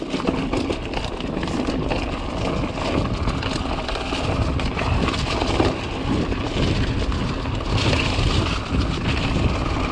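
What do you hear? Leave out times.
2018 Giant Stance 2 full-suspension mountain bike riding a dirt trail: tyres rolling over dirt and rocks, with short rattles and knocks over bumps, and wind rumbling on the microphone.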